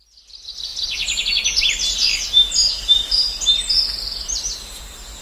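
Birds chirping and singing in quick, high trills and short whistles, fading in from silence over the first second and thinning out toward the end.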